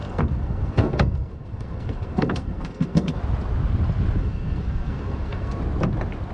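Wind buffeting the microphone and water washing against a small fishing boat, broken by several sharp clicks and knocks.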